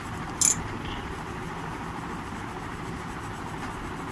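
Pen drawing lines on paper, a faint steady scratching, with one short sharp click a little over half a second in.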